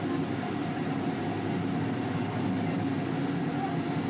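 Steady engine drone heard inside the cabin of a McDonnell Douglas MD-82 as it taxis, from its rear-mounted Pratt & Whitney JT8D turbofans, a low rumble with a faint steady hum over it.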